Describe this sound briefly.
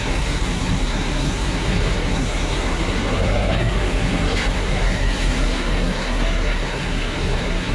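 Mercedes-Benz O500R 1836 coach's rear-mounted six-cylinder diesel running as the bus drives slowly past at close range.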